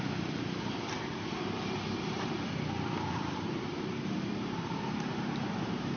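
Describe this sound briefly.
Steady low background rumble, even in level throughout, with a few faint high ticks.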